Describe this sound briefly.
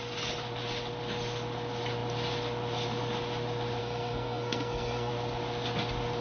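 Steady hum of a running kitchen appliance.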